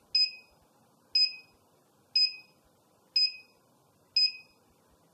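iGET M2B GSM alarm panel beeping once a second, six short, sharp beeps that each fade quickly. It is counting down its 10-second alarm delay after the motion detector has been triggered, before the alarm goes off.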